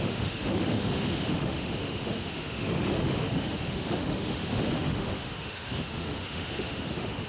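Packed river ice grinding and crunching against the steel hull of a lake freighter as it pushes through: a steady, uneven low rumble with crackling on top.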